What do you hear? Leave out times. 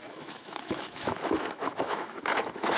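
Plastic and foil trading-card pack wrappers crinkling and rustling in irregular bursts as packs are taken out of a hobby box, stacked and handled.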